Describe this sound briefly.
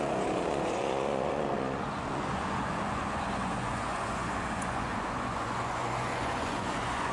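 Road traffic: cars, SUVs and vans driving past, their engines and tyres making a steady rush.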